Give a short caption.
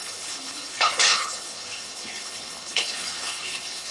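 Wooden spatula stirring a simmering yam and potato curry in a kadai, with a steady soft sizzle under it and a handful of sharp knocks and scrapes against the pan.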